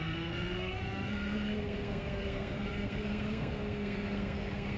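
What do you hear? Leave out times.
Race car engines running laps of a short oval track. One engine is loudest over the others, its pitch repeatedly dropping as it lifts off for the turns and climbing again as it accelerates down the straights.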